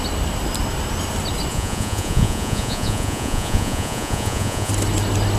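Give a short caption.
Steady rumble of road traffic.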